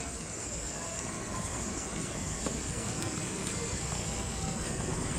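Steady low background rumble with a constant faint hiss, and a few soft clicks as a cardboard packing sheet is handled on a radiator.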